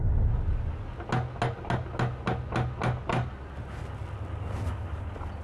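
Eight quick, evenly spaced knocks on a door, about three and a half a second, lasting about two seconds. Before them, a low rumble fades away.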